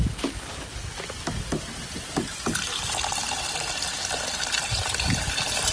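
Water running from the spigot of a plastic water jug into a metal pot, starting about two and a half seconds in and running steadily. A few light knocks come before it.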